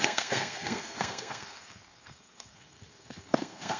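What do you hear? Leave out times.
A horse cantering, its hooves pounding in two runs of rapid beats.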